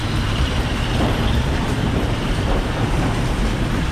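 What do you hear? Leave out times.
Steady low rumble of passing vehicles, with scattered clicks and knocks.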